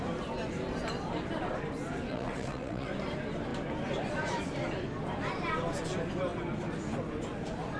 Pl. Camille Jullian ambiance, atmosphere
Captation ZOOMH6
9 August 2022, ~16:00